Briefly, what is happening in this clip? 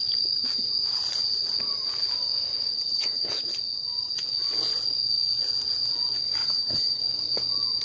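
Steady, high-pitched insect chorus, one continuous trill.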